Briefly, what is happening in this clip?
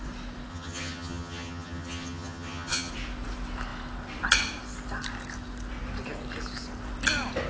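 Chopsticks clicking against a ceramic bowl while stirring instant noodles.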